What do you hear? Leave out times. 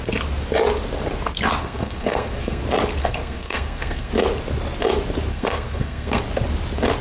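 A person chewing and crunching fried chicken wings and atchara, pickled green papaya relish: a scatter of small crunches and clicks.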